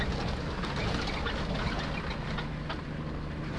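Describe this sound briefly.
Nissan Patrol running at low speed on a rough dirt track, heard from inside the cab: a steady low engine drone with frequent small knocks and rattles from the body jolting over the ground.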